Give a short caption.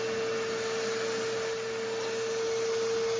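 Vacuum running steadily with a constant whine, its small hose sucking aluminium shavings out of a freshly tapped head-bolt hole in an aluminium engine block.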